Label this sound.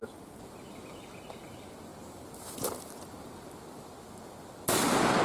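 revolver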